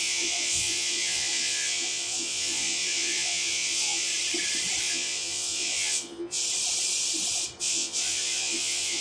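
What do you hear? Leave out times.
Gravity-feed paint spray gun hissing steadily as compressed air atomises paint. The hiss cuts off sharply four brief times, as the trigger is let go between passes.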